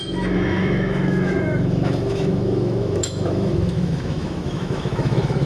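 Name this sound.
rooster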